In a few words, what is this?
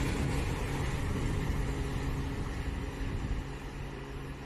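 train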